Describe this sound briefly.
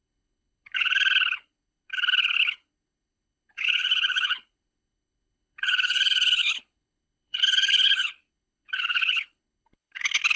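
Asian palm civet (musang) calls played as a hunting lure to draw wild civets.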